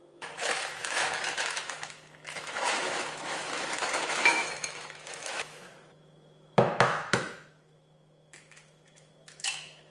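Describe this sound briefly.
Food preparation in a glass mixing bowl.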